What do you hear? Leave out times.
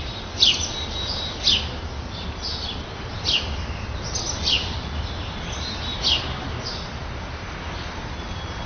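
Small songbirds chirping: many short, high calls in quick irregular succession, over a faint steady low rumble.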